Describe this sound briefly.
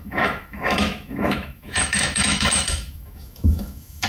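Handling noises from a Wahoo Kickr Snap bike trainer as its clamp-width adjuster is given a couple more turns and the bike's rear hub is worked in the clamp.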